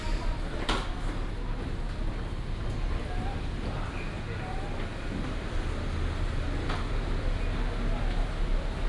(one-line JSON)
{"title": "民雄火車站, Chiayi County - Walking at the station", "date": "2018-02-15 11:01:00", "description": "Walking at the station, lunar New Year, From the station platform through the hall to the exit direction\nBinaural recordings, Sony PCM D100+ Soundman OKM II", "latitude": "23.56", "longitude": "120.43", "altitude": "30", "timezone": "Asia/Taipei"}